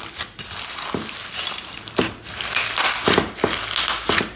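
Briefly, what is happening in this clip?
Glossy slime loaded with foam beads, glitter, sequins and clay cubes being squeezed and kneaded by hand in a glass dish: a dense, irregular run of sticky crackles, pops and squishes.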